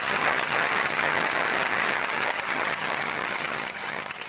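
Audience applauding in a dense, steady stream of claps, easing off slightly near the end.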